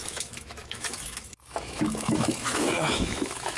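A bunch of keys jangling on a ring as a key is turned in a doorknob lock. Partway through, the sound cuts off for a moment and is followed by louder clattering of clear plastic tackle boxes being handled.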